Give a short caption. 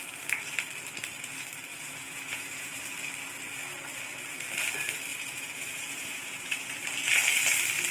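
Rice paper rolls frying in hot oil in a steel kadai: a steady sizzle that swells now and then, with the occasional scrape and tap of a steel spatula against the pan.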